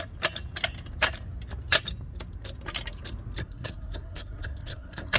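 Torin Big Red 2-ton hydraulic trolley jack being pumped with its handle, its unloaded saddle rising. The pump linkage and handle give a quick, uneven run of sharp metallic clicks and clinks, several a second.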